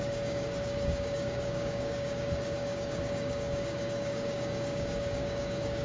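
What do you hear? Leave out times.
Dust extractor or shop vacuum running steadily, a constant drone with a strong steady hum.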